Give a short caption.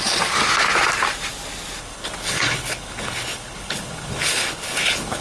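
A sheet of paper being handled and folded by hand on a tabletop: scattered rustles and sharp crease and tap sounds.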